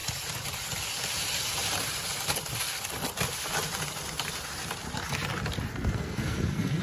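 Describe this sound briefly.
Dog sled running over packed snow behind a husky team: a steady hiss of the runners on the snow.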